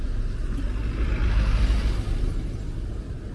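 Street traffic: a steady low rumble, with a passing vehicle swelling and fading about one and a half seconds in.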